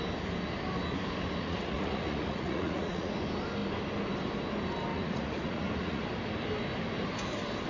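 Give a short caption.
Boeing 747-400 airliner's turbines running during pushback, a steady high whine over a broad even rumble.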